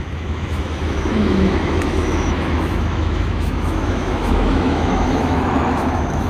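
Distant engine noise, a rushing sound over a low hum, swelling about one and a half seconds in and then holding steady.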